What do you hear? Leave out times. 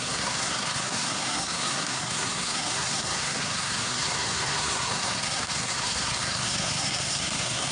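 Nissan Navara 2.5-litre turbo-diesel engine idling steadily.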